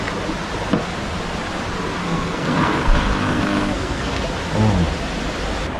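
Steady rushing noise of flowing water, with a few light clicks of things being handled and a short voice about three seconds in.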